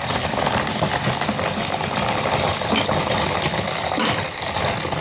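Hot water pouring steadily into a plastic basin of dried herbs and salt, a splashing liquid sound, with one sharp knock about three and a half seconds in.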